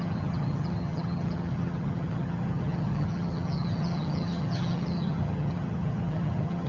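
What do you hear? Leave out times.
Birds chirping in three short runs of quick high notes, over a steady low hum and an even outdoor hiss.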